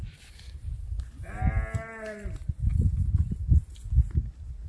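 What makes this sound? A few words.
sheep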